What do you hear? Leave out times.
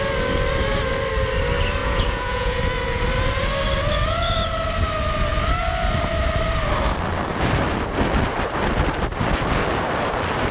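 FPV quadcopter's four brushless motors (DYS Samguk 2207 2600KV on 4S) whining through 5045 propellers, the pitch rising and falling with throttle, over wind rushing on the onboard camera's microphone.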